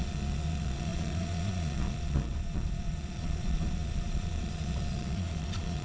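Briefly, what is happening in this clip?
John Deere 245 excavator's diesel engine running with a steady low rumble, heard from the cab while the machine works.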